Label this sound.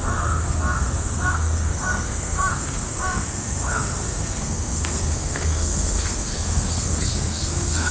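crow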